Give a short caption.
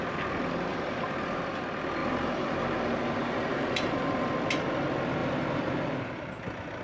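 JCB 3DX backhoe loader's four-cylinder diesel engine running under working load.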